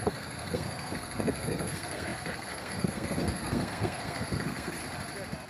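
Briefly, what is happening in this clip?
Several people talking in the open, with vehicle noise from the road behind them.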